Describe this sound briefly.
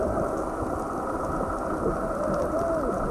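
Muffled underwater sound picked up by a submerged camera: a steady low rumble of water moving and bubbling, with faint wavering tones drifting through it.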